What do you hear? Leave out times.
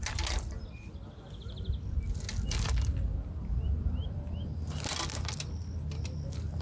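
Outdoor riverbank ambience.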